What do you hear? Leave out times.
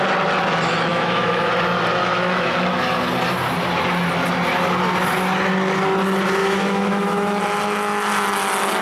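A pack of four-cylinder stock cars racing on a short oval track, several engines at once rising and falling in pitch as they accelerate down the straights and lift for the turns. The sound is loud and continuous.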